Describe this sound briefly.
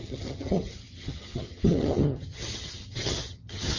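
Cardboard retail box and plastic wrapping being handled: scattered knocks and scrapes of the box.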